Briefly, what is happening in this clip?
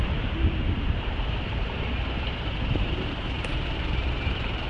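Street traffic noise, a steady rumble and hiss, as a small box delivery truck drives past.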